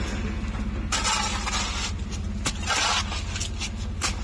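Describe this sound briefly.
Shovels scraping through a pile of concrete mix being turned by hand.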